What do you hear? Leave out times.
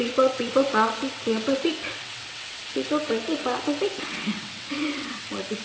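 A woman humming a tune in short, steady notes, over a wooden spatula stirring cut bottle gourd in a frying pan with a light frying sizzle.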